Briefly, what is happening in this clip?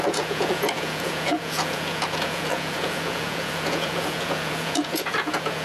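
Hex nuts being threaded onto screws and tightened with a wrench on a stepper motor's plywood mount.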